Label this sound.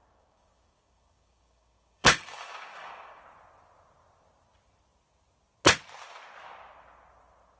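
revolver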